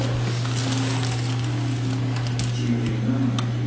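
A steady low hum with faint, indistinct room noise.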